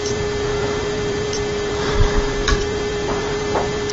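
A faint steady hum at one constant pitch, with a few soft knocks and clicks about two seconds in from a hand moving the crane arm of a die-cast model truck.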